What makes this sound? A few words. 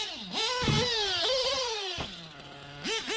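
nitro engine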